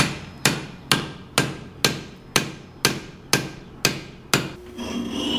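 A hammer strikes the steel head of a forged bearded hatchet ten times, about two a second, each blow ringing, driving the head down onto its wooden handle. About four and a half seconds in, a whetstone starts rubbing along the hatchet's edge, sharpening it.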